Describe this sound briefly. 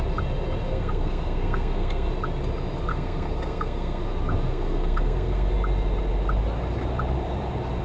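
Car cabin noise picked up by a dashcam: a steady low rumble of engine and road.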